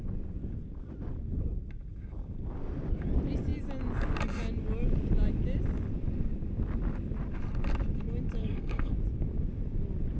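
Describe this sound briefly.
Rushing air buffeting an action camera's microphone during a tandem paraglider flight, a constant low rumble. Short voice-like sounds break through it now and then.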